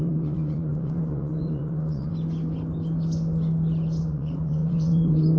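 American goldfinches twittering, a quick run of short high chirps and slurred notes, over a steady low hum.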